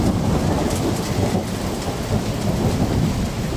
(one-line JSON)
{"title": "1919 7th street Berkeley", "date": "2011-03-19 00:24:00", "description": "sound of ice hail, passing train and storm, all of that while listening Crawl Unit / Drone 2", "latitude": "37.87", "longitude": "-122.30", "altitude": "8", "timezone": "US/Pacific"}